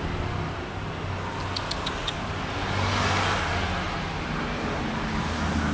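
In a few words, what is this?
road traffic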